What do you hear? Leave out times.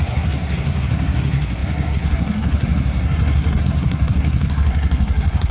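1951 Cadillac Series 62's 331 V8 idling steadily, unrestored and running for the first time in 25 years, with two cylinders down on compression from excess valve clearance.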